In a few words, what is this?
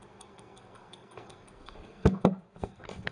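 watch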